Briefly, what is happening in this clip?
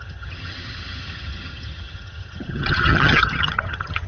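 Scuba diver breathing through a regulator underwater.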